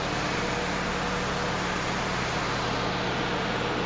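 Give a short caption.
Wood-Mizer LT35 portable band sawmill running, its engine and band blade cutting along a red oak cant. The engine note shifts several times as the load changes.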